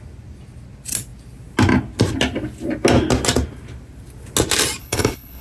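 Scissors snipping through the ends of a yarn tassel: a series of short, sharp cuts spread over several seconds as the tassel is trimmed even.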